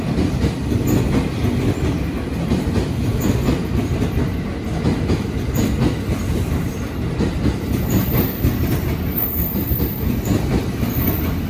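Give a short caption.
Stainless commuter electric train running past along the platform, its wheels rumbling and clacking over the rail joints.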